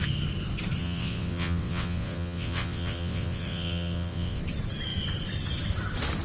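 Soft rustling footsteps with a steady outdoor rumble, the crunches growing louder near the end. Over them a small bird calls a quick run of thin, very high, short notes, about three a second, with a few longer whistled notes.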